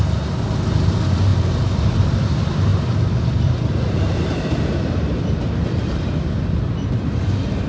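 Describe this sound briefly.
Double-stack container cars of an intermodal freight train rolling past at speed: a steady rumble of wheels on the rails, with a few sharp clicks now and then.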